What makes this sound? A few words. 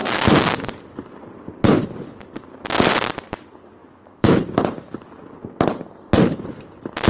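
firework cake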